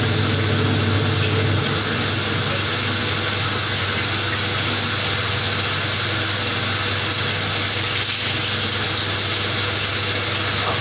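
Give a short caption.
Bulgur being washed by hand in a plastic basin of water: soft swishing and splashing over a steady background hiss.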